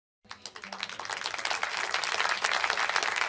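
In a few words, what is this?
applause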